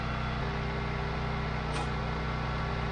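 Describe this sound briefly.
Wolfe Ridge 28 Pro log splitter's small gas engine running steadily, with a few sharp cracks and knocks from the wood being split.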